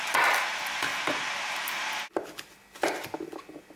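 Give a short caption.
Kitchen knife cutting through a courgette onto a wooden chopping board, a handful of separate cuts each ending in a knock on the board, the last two close together.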